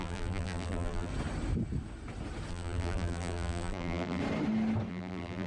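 Low rumble and clattering in an airport jet bridge as boarding passengers walk along it. About three and a half seconds in it gives way to the background hum of the aircraft cabin.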